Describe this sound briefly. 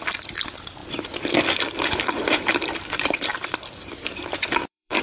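Close-miked chewing of chicken fried steak with cream gravy and fried eggs: wet, sticky mouth sounds with crunches of the breaded crust, heard as a quick run of clicks and smacks.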